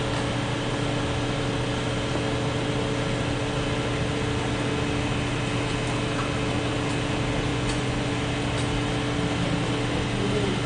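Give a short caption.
Steady mechanical hum of room machinery.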